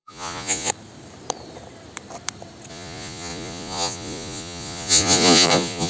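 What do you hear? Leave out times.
Metal digging tool picking and tapping at rock around a crystal.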